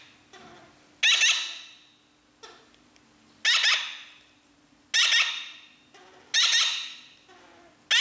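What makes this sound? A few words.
parrot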